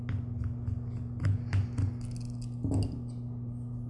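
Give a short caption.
Scattered light clicks and ticks of a screwdriver working a small screw out of a two-cycle trimmer carburetor's throttle body, the metal parts shifting in the hand, over a steady low hum.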